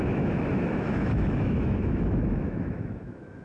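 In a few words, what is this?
wind noise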